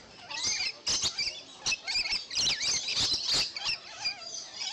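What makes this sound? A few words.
lorikeet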